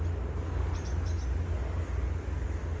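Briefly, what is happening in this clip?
Outdoor ambience: a steady low rumble under an even hiss.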